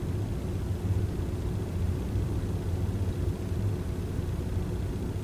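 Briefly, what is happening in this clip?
Steady low background rumble of a room, with no speech.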